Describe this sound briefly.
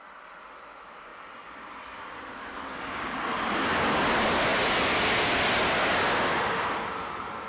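Double-deck electric train, a Stadler KISS of the Soko service, passing through the station at speed.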